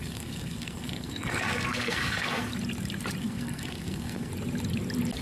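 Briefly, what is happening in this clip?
Shallow water spilling over a low mud dam into a rice-field ditch, trickling and splashing steadily.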